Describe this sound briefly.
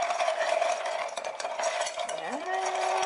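Spoon stirring iced coffee in a glass, with a fast, continuous clinking of ice and spoon against the glass over a steady hum.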